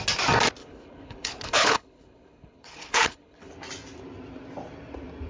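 Cordless drill driving screws through a steel hinge into a wooden frame, in three short bursts.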